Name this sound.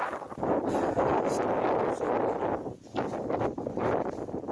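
wind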